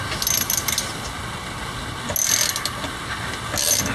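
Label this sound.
ratchet wrench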